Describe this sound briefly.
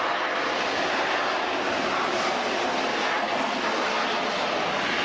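AV-8B Harrier II's Pegasus turbofan at high power for takeoff and climb-out.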